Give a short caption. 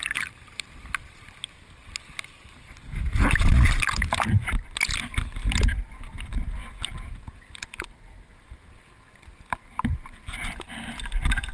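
River water gurgling, sloshing and splashing around a camera that is dipped at and below the surface of a fast, stony river, so the sound is muffled. It comes in irregular surges with crackling and a low rumble.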